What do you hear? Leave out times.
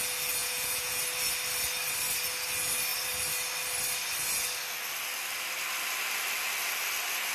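Electric angle grinder running with a steady high whine, its abrasive disc grinding down the sharp, irregular edges of a steel mason's trowel blade. The grinding noise swells and eases as the disc is pressed on and lifted off the metal.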